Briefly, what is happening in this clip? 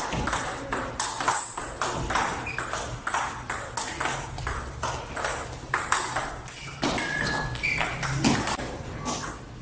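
Table tennis rally: the plastic ball clicks sharply off the paddles and the table in quick succession, over a low steady hum.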